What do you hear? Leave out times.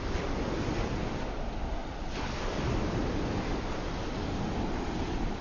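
Rough surf breaking and washing onto a sandy beach, steady and loud, with wind rumbling on the microphone.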